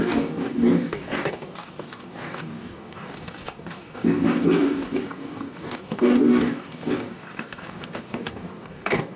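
Wire whisk clicking and scraping against a steel bowl as gram-flour (besan) batter is mixed, with three short low-pitched sounds near the start, about four seconds in and about six seconds in.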